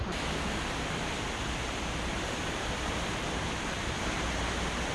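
Steady rushing hiss of wind and water heard from the open balcony of a cruise ship under way, with faint voices at the start and again near the end.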